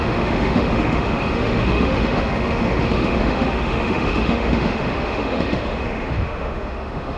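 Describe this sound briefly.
Taiwan Railway EMU3000-series electric train passing through the station, its wheels running loudly over the rails with a steady high whine.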